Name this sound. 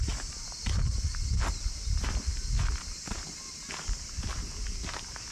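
footsteps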